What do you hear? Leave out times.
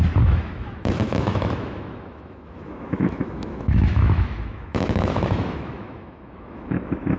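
Aerial firework shells bursting.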